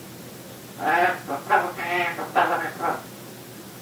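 Double yellow-headed Amazon parrot mimicking human conversation. Starting about a second in, it gives a string of short speech-like syllables, with the pitch and rhythm of talk but no clear words, lasting about two seconds.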